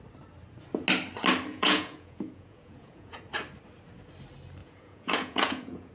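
Sharp knocks and clatter of drawing tools, a metal compass and pencil, being handled and set down on a wooden desk. Three loud knocks come about half a second in, then a few lighter taps, and two more knocks near the end.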